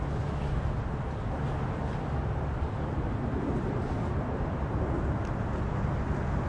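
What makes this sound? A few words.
wind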